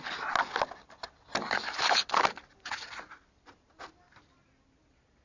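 Handling noise: a quick, irregular run of sharp clicks, knocks and rustles, stopping a little under four and a half seconds in.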